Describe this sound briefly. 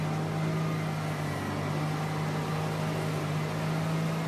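A motor or engine running with a steady low hum.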